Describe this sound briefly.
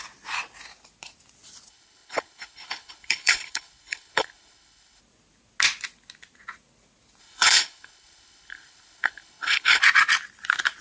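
Hard plastic toy food pieces handled by hand: a run of soft rubbing strokes.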